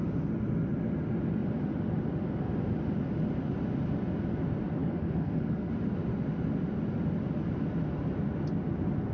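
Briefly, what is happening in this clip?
Steady cabin noise of a Boeing 737-800 in cruise: airflow and engine noise making an even low rumble, with a faint steady whine over it.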